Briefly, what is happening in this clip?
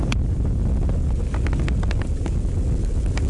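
Wind buffeting an action camera's microphone on a kayak, a loud, steady low rumble, with scattered sharp ticks over it.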